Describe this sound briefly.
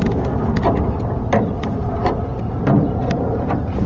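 A small flathead screwdriver prying at the metal retaining clip on the ball-socket end of a BMW E90 hood strut, making irregular sharp clicks and scrapes over a steady background noise.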